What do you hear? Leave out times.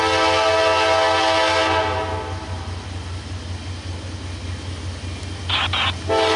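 A CSX GE AC4400CW diesel locomotive's multi-chime air horn sounding six blasts, four long and two short, played as a horn show. Underneath runs the steady low drone of the diesel engines as the freight approaches.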